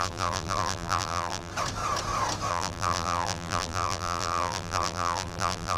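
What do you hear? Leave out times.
Starter cranking the 1947 Beechcraft Bonanza's six-cylinder horizontally opposed engine, which turns over without firing. The engine has sat unused for about 20 years.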